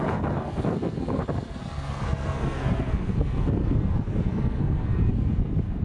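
Škoda 1203 van's engine heard as the van passes and drives away, its sound fading off, with wind buffeting the microphone.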